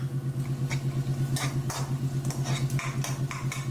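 A metal slotted spatula stirs and scrapes fried chicken pieces and scrambled egg around a frying pan, with scattered scrapes and taps against the pan. A steady, low pulsing hum runs underneath and is louder than the stirring.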